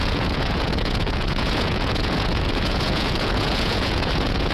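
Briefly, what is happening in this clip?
Loud, steady rush of wind and road noise from a car driving at highway speed, filmed at the side window with heavy wind buffeting the microphone.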